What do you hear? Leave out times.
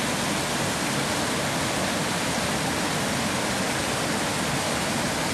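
Waterfall: white water pouring over a broad rocky ledge into a creek, a loud, steady rush with no let-up.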